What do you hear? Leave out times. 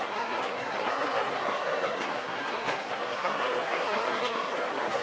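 Autorack freight cars rolling past: steady rolling noise of steel wheels on rail, with scattered light clicks and rattling from the passing cars.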